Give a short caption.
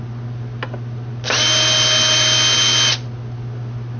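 Cordless drill-driver with a Torx bit backing the small screws out of a hard drive's case.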